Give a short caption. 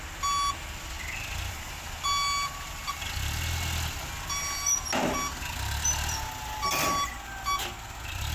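Diesel engines of a tipping dump truck and a wheel loader running, swelling louder several times.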